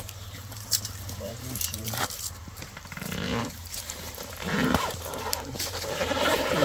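Livestock bleating twice, short calls about three and a half and five seconds in, over a steady low hum, with voices starting near the end.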